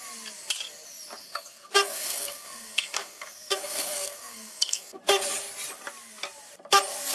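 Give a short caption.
Wooden planks being handled and moved, with scrapes and knocks of the wood.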